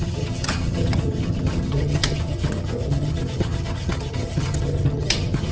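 A hand rubbing back and forth over a folded sheet of paper with wet paint inside, pressing the paint out between the halves: a continuous dry rubbing with a few louder sharp scrapes.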